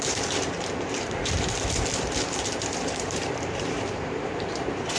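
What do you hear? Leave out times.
Hands handling test-kit packaging, paper and small plastic items at a bench: rustling and light clicks.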